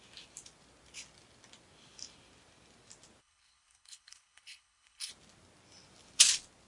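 Felt-tip marker drawing short lines on tissue paper over wood: a series of brief, high-pitched scratchy strokes, with one louder stroke about six seconds in.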